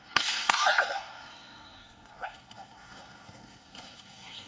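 A whip cracked twice in quick succession, two sharp loud cracks in the first second, with a Groenendael (Belgian Shepherd) barking right after; then only faint rustling.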